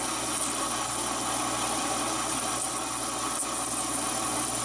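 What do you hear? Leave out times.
Metal lathe running with its cutting tool turning a spinning metal workpiece: a steady machine drone with cutting noise and a thin high whine.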